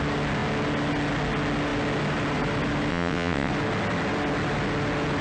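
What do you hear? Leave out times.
Water-curtain paint spray booth running: water sheeting down the back panel with a steady rushing noise, over the steady low hum of the booth's motors.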